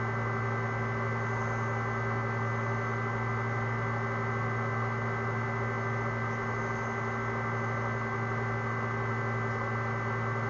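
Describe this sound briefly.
Steady electrical hum of several constant tones, the lowest the strongest, over a faint hiss, with no change in level.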